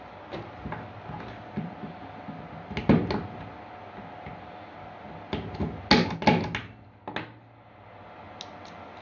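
Scattered plastic clicks and knocks from handling a keystone jack and its cable wires on a desk, with the loudest cluster of knocks about six seconds in. A steady low hum runs underneath.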